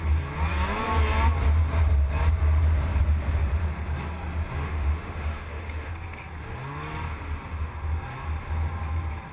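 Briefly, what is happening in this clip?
Snowmobile engine running while riding, its pitch rising several times as the throttle opens, over a steady low rumble.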